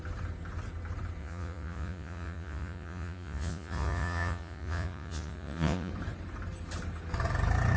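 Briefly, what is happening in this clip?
Diesel engines of a Swaraj 735 FE tractor and a hydraulic excavator running.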